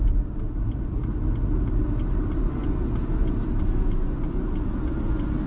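Steady low rumble of a car driving, with a faint regular ticking about three times a second.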